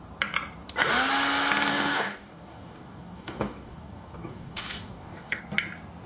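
Electric screwdriver running once for just over a second, spinning up and then holding a steady pitch as it backs out a Phillips screw holding the load cell in the Baratza Esatto's scale assembly. Several sharp clicks of the screws and plastic parts being handled come before and after it.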